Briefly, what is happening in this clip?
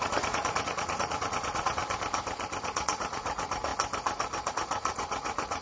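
Graham Industries VR1A double-acting miniature steam engine running on live steam, with rapid, even exhaust beats as it drives a belt-driven fan.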